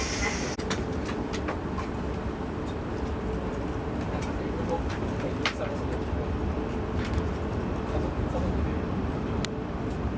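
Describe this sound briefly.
Running noise heard from inside a Hayabusa Shinkansen train moving slowly through a station: a steady low rumble.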